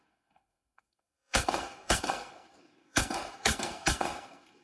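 Five shots from a 1918 Colt M1911 "Black Army" .45 pistol, each with a short echoing tail. The first two come about half a second apart, then after a pause of about a second three more follow at about the same pace.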